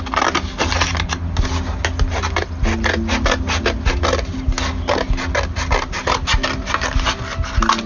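Scissors cutting through a paper plate: a run of repeated crisp snips with paper rustling as the plate is turned.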